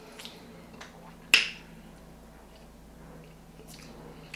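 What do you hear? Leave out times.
A person drinking from a glass mason jar.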